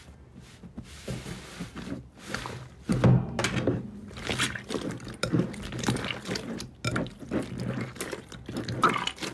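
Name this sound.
slime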